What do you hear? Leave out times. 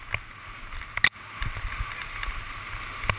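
Mountain bike ridden fast down a rocky, rutted dirt trail, heard from a helmet camera: tyres on dirt and stones, the bike rattling and knocking over bumps, and wind rushing over the microphone.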